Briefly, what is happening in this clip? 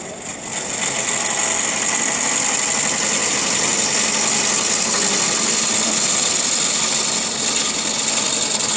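A woodturning gouge cutting into a wooden blank spinning on a lathe, a steady noisy cut with shavings thrown off.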